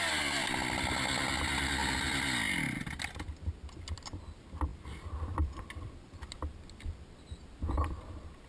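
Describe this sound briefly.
Two-stroke chainsaw revving loudly for a moment.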